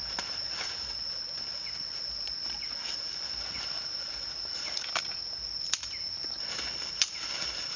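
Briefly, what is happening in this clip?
Small twig-and-dry-leaf campfire being built up and catching, with scattered sharp clicks of twigs snapping and crackling. A steady high-pitched insect drone runs underneath.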